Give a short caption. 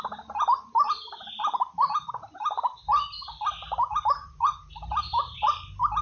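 White-breasted waterhen (ruak-ruak) calling.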